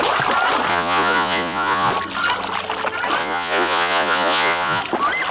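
A hooked tararira (wolf fish) thrashing and splashing at the water's surface as it is played on the line, with irregular sharp splashes. Birds call over it in short repeated notes.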